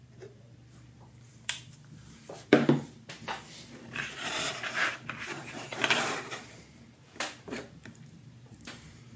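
Hands handling small craft tools and a plastic paint bottle on a cutting mat: a sharp knock just under two and a half seconds in, two stretches of rubbing and rustling in the middle, and scattered light clicks and taps.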